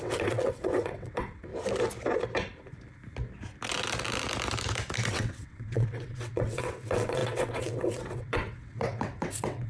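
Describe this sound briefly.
Tarot cards being shuffled by hand.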